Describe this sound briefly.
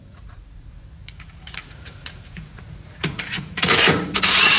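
Cordless impact driver on a light setting running in the T30 bolts of a Ford 5R55W transmission's solenoid pack.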